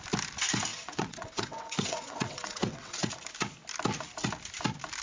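Wooden pestle pounding sorghum grain in a carved wooden mortar: a steady beat of strikes, about two and a half a second.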